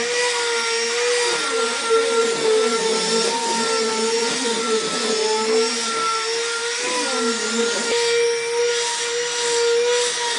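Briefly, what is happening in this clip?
Electric palm sander running steadily against a hardwood tabletop with a steady whine.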